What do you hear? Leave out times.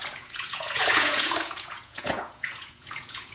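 Soapy wet sponges being squeezed and rinsed by hand in a sink of sudsy water, each squeeze a splashing, sloshing gush of water.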